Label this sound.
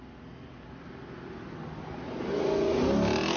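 car exhaust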